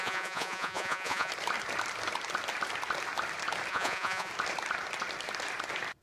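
Audience applauding, a dense clatter of many hands clapping that cuts off suddenly near the end.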